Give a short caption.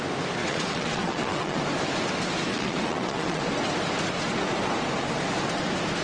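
Machinery of a Tyrannosaurus waste-shredding line running, with the Monster 9905Z shredder and its steel conveyors: a loud, steady industrial din without breaks.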